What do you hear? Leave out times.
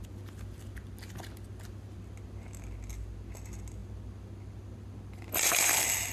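Hands working glossy slime and plastic pots over a glass tray: scattered small clicks and pops of slime being scooped and stretched, with louder bursts of handling noise.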